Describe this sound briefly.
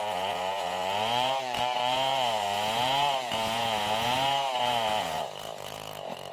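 Gasoline chainsaw cutting through a matoa hardwood log.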